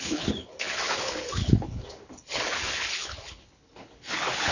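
Water thrown from a bucket splashing and sloshing across the floor of a chicken pen to rinse it, in several gushes with a short break about three and a half seconds in.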